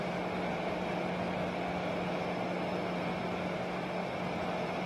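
Steady low hum with an even hiss underneath: kitchen room tone.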